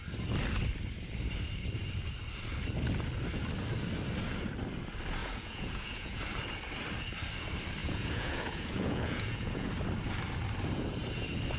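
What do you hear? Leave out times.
Wind rushing over a handlebar-mounted action camera's microphone while a Pyga Hyrax mountain bike rolls fast along a dirt singletrack: a steady rushing rumble from the knobby tyres and moving air, with a few sharp knocks and rattles from the bike over bumps.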